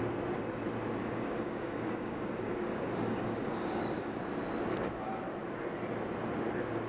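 R160 subway car running along the track, heard from on board: a steady rumble of wheels and motors with a low hum, and a couple of sharp clicks a few seconds apart in the second half.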